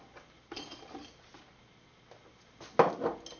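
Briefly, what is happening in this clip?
A plastic crate and school supplies being set down and unpacked on a table.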